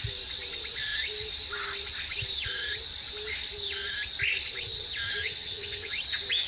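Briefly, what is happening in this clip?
Chinese hwamei singing.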